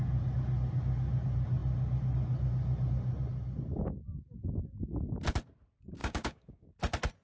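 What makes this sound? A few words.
machine gun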